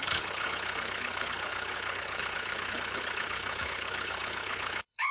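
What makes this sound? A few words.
motor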